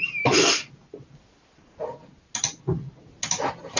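A short, sharp burst of breath from a person about half a second in, followed by a few faint clicks.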